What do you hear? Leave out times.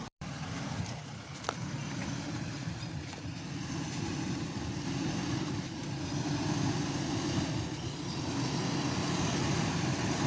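Toyota Fortuner SUV running as it drives over steep concrete steps, a low rumble that grows gradually louder as it comes closer.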